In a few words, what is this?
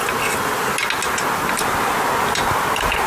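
cordless ratchet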